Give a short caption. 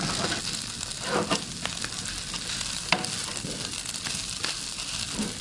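Crumbled mull dough frying in a black iron pan with a steady hiss, stirred and scraped by a wooden spatula that clicks and taps against the pan many times.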